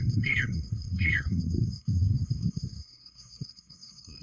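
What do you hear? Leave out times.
Grey francolin calling.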